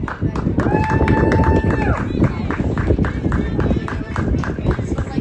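A horse's hoofbeats on sand arena footing in a steady rhythm of about three strikes a second, under wind rumbling on the microphone. A held whistle-like tone sounds for about a second, starting just over half a second in.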